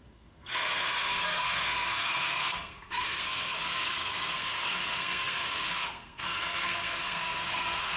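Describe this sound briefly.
Geared electric motors and servos of a homemade humanoid robot whirring as it moves. The whir comes in long runs broken by several short pauses.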